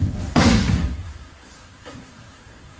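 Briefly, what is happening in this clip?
Heavy thuds of bodies and hands hitting a padded training mat as an aikido partner is thrown down and pinned.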